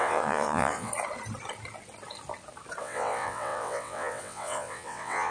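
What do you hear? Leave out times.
Floodwater rushing and splashing as it runs over a road.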